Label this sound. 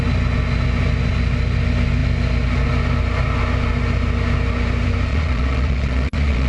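airplane engine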